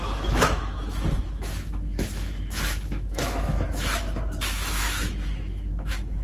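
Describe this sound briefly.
Short scuffing and rubbing noises.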